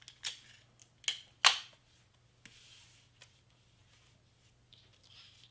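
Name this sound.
tape dispenser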